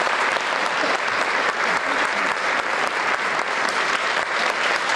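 Audience applauding: steady, dense clapping from a large crowd in a hall.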